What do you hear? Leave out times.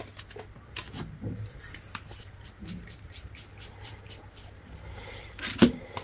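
Playing cards and their packaging handled quietly: scattered light clicks and rustles.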